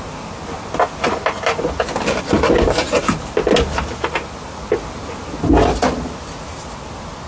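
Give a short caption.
Irregular light clicks and knocks of the air fryer's plastic housing being handled and fitted back together.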